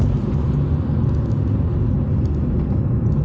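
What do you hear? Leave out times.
Smart ForTwo 453 driving along, a steady low rumble of road and engine noise.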